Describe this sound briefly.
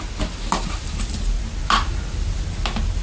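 Foam slime made from PVA glue and hand foam squelching and popping as hands press into it and peel it from a plastic tub: a handful of separate short sticky pops.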